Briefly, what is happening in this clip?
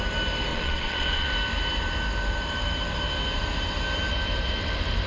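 An Airbus A340-600's four Rolls-Royce Trent 500 jet engines spooling up to takeoff thrust.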